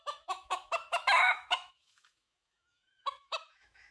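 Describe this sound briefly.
Red junglefowl calling.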